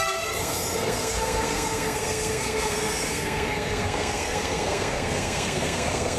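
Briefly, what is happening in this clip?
A freight train passing through a station.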